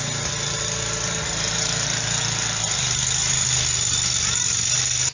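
Engine or motor running steadily with an even low hum, stopping suddenly near the end.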